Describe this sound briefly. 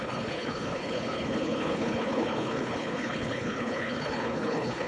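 Diesel engine of a CP Brandt road-rail truck running steadily as it slowly pushes a tie train along the track.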